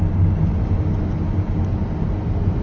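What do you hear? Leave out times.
Steady road and tyre noise inside a moving electric car: a low, even rumble with no engine sound.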